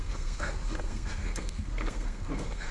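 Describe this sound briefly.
Riding noise from a Focus Jam2 electric mountain bike on a snowy trail: wind rushing over the bike-mounted microphone and tyres rolling through snow, with frequent clicks and rattles from the bike over the rough ground.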